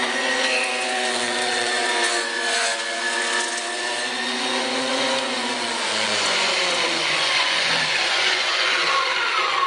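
Fujiyama PP9012 benchtop thickness planer running loud, its motor whine mixed with the rush of the cutterhead shaving a pine board as it is fed through. The pitch dips in the middle of the pass and recovers, and the sound begins to fall away at the very end.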